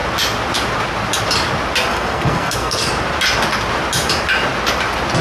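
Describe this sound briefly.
Socket wrench ratcheting in short runs of sharp clicks as it snugs down the crankcase nuts on a VW engine case.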